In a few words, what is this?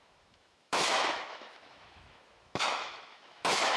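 pistol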